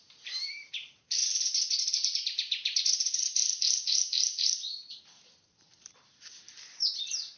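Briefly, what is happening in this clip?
Caged kapas tembak songbird singing.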